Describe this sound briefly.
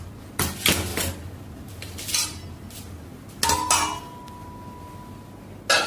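Stainless steel pots, spoons and lids clinking and clattering as the pots are covered, with about seven separate knocks.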